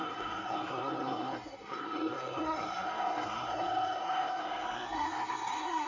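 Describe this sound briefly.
Greenote GSC50 cordless stick vacuum running on carpet with a steady high motor whine.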